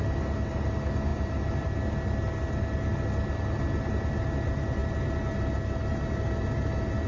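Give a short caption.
Steady in-flight noise of an aircraft heard from on board: a low engine rumble with constant high whining tones over it.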